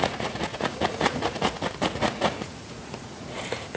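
Fan brush loaded with oil paint tapping and stroking against the canvas: a quick run of faint, light taps and scratches that dies away after about two and a half seconds.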